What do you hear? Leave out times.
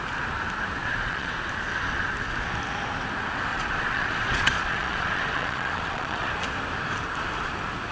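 Steady outdoor noise that rises and falls gently.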